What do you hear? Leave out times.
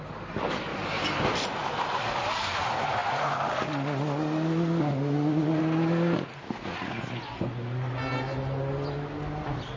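Rally car engine revving hard and accelerating, its pitch rising in several runs through the gears, with sharp cracks between them.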